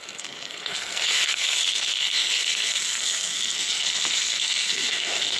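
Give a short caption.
Food frying in oil in a pan, with a steady sizzle and a few short clicks and knocks of a utensil.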